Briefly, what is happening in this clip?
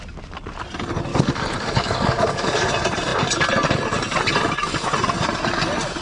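A plate-loaded sled dragged by rope across loose gravel, scraping and crunching.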